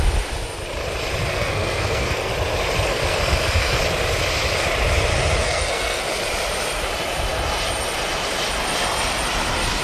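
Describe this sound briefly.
Radio-controlled turbine-powered scale Kaman K-MAX helicopter in flight: a steady turbine whine over the sound of its intermeshing rotors, the pitch rising and falling as it passes.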